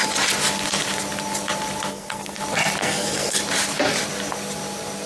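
Handling noise as the bent aluminium frame of an opened iPhone 6 is set on its edge across paper booklets and pressed down to straighten it: a sharp click at the start, a run of small clicks and scrapes, and a louder knock about three and a half seconds in.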